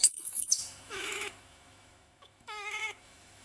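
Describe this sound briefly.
Baby monkey squeaking and squealing in about six short, wavering calls.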